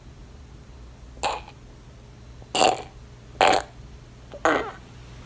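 A man choking and gagging as a hand clamps his throat: five short strangled gasps from the throat, about one a second, the first fainter than the rest.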